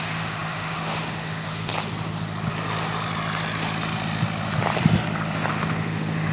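Single-engine Cessna 172 propeller engine running at a distance: a steady low drone. A couple of soft thumps come in the second half.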